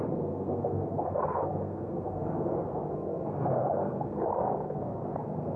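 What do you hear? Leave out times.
Calm sea water lapping softly at the shore.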